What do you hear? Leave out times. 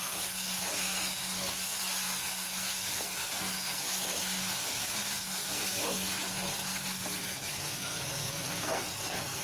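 Ground tomato puree and onions sizzling in hot oil in a nonstick kadai while a spatula stirs them.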